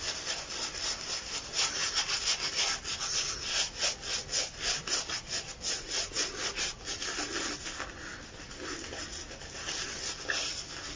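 Horsehair shaving brush working Mitchell's Wool Fat soap lather over a stubbled face: faint, quick, bristly brushing strokes, wet and soft, a little fainter for a couple of seconds past the middle.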